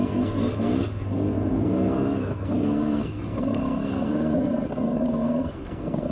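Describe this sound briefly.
Small Kawasaki KX two-stroke motocross bike's engine revving up and falling back over and over as it is ridden through the lower gears, heard close from the rider's helmet. The engine is still being run in.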